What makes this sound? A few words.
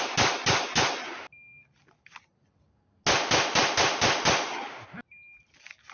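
pistol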